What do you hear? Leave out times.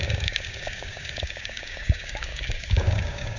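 Muffled water sound picked up by a submerged diving camera: sloshing and gurgling with a steady hiss.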